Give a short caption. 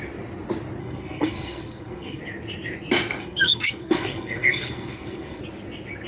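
Babblers pecking at cooked rice on a wooden ledge: irregular sharp taps of beak on wood. Short bird chirps come between the taps.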